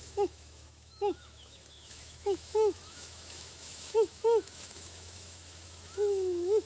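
Wordless human calls: short, arched cries in small clusters, with one longer, wavering call about two-thirds of the way through, over a faint steady low hum.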